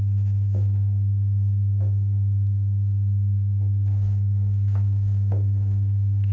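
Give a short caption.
Steady low electrical hum with a few weaker overtones above it, unchanging throughout, with several faint clicks over it.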